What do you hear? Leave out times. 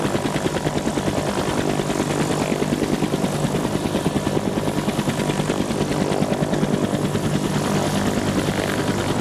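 Bell UH-1D Huey's Lycoming T53 turbine and two-blade rotor running on the ground with a steady rapid blade beat.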